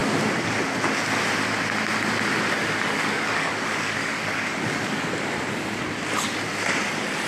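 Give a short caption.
Sea surf breaking and washing on a sandy beach, with wind buffeting the microphone.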